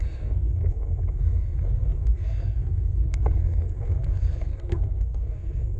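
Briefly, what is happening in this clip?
Steady low rumble of a road bike climbing, picked up through a handlebar-mounted camera, with scattered clicks and rattles.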